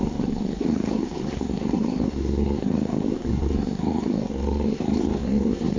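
Tabby kitten purring faintly, a low rumble that swells and fades in a steady rhythm with each breath. A short bump near the end.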